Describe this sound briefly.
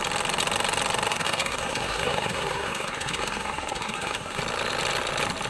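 Small battery-powered DC motor spinning a homemade pen-tube driveshaft through plastic universal joints to a toy axle: a steady whir with a fine, fast rattle.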